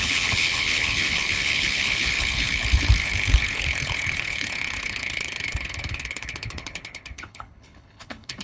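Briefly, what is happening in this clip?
Cinema VX2 cassette hub freewheeling, its pawls ratcheting in a fast, high-pitched buzz of clicks.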